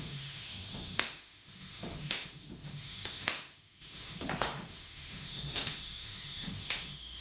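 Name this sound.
belt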